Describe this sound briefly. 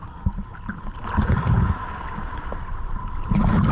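Water sloshing and splashing around a swimming diver, with underwater bubbling and rushing in uneven surges, broken by sharp clicks and pops.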